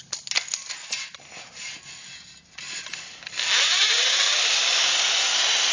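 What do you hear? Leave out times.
A corded electric drill spins a stone cylinder hone inside a cast-iron cylinder bore of a Jeep 4.0 engine block. The stones grind steadily against the wall as the hone is stroked in and out, cutting the crosshatch that lets new piston rings seat.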